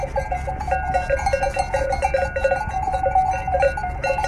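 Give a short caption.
Bells on a grazing flock of Merinolandschaf sheep, clanking continuously as the animals move and crop grass.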